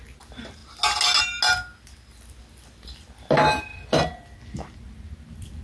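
Stainless steel food bowl clinking as a kitten eats wet food from it, each clink ringing briefly. There is a quick cluster of three or four clinks about a second in, then two more around three and a half and four seconds.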